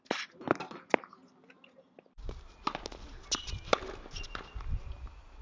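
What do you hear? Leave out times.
Tennis rally on a hard court: sharp racket-on-ball hits and ball bounces, with footsteps on the court.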